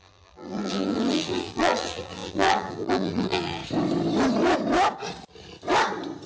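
Kangal dog barking over and over, starting about half a second in.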